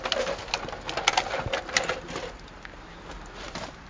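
Dry leaves, ivy stems and twigs crackling and rustling as someone pushes through undergrowth on foot: a quick run of sharp snaps for the first two and a half seconds, then quieter.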